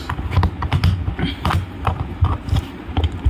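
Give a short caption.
Irregular small clicks, taps and rattles of a small screwdriver and wire leads being handled while wires are connected at screw terminals.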